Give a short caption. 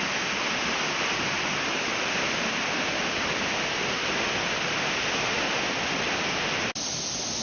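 Steinsdalsfossen waterfall: a steady, loud rushing of falling water.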